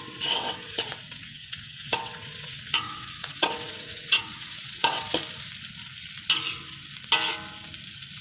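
Ikan bilis (dried anchovies), shallots and chilies sizzling steadily in hot oil in a wok while a metal ladle stirs them. The ladle scrapes and knocks against the wok about a dozen times, each knock ringing briefly.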